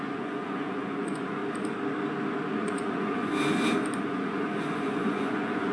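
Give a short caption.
Steady machine hum and hiss of equipment in a small room, slowly growing louder.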